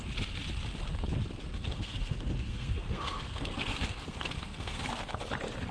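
YT mountain bike rolling fast down a dirt trail covered in dry leaves. The tyres run over leaves and dirt, and the bike rattles and knocks continually over bumps, with wind rumbling on the microphone.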